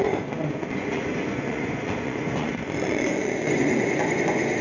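Small benchtop CNC lathe (TU150) running a turning program: its spindle turns steadily while the cutting tool works the workpiece, with a steady whine over a low hum.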